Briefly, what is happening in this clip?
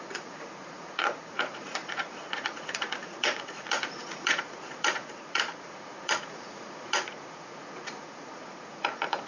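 Irregular sharp clicks and ticks of a screwdriver tightening a CPU cooler's mounting screws into their nuts.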